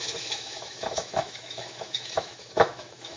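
A hand rummaging through folded paper number slips in a small pail: irregular rustling with light clicks.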